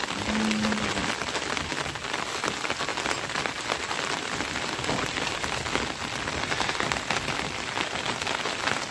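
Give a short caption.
Steady rain pattering, an even hiss of drops.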